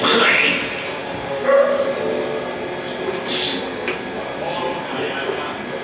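Indistinct voices talking, with a short hiss about three and a half seconds in.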